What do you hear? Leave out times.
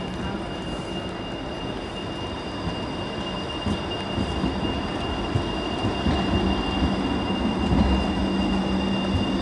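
Articulated electric tram passing close by at low speed on street track.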